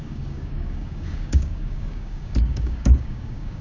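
A handful of separate keystrokes on a computer keyboard, the loudest near the end, over a low steady hum.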